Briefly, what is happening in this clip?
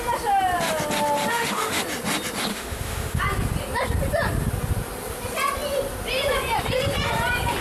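Honey bees buzzing around an opened hive, with children's voices and shouts in the background.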